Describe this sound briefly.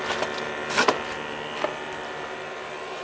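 A handful of sharp clicks and small knocks as a handheld gas meter is handled and hung up, over the steady hum of a running Dewalt DXH12B propane heater.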